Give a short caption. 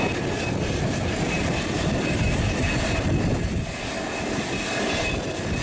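Jet airliner noise.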